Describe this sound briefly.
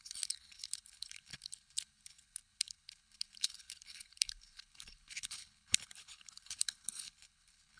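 Close-up chewing and crunching of milk chocolate.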